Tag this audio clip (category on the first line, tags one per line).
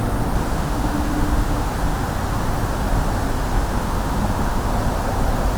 Soundscapes > Nature
alice-holt-forest
meadow
natural-soundscape
raspberry-pi